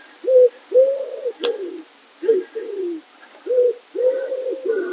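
A pigeon cooing: a run of low, soft coos repeated in phrases, faint in the background. There is a single sharp click about one and a half seconds in.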